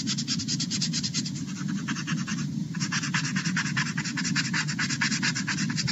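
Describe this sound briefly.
A Derwent pencil-shaped tool rubbing graphite shading on sketchbook paper in small, quick circles to blend it.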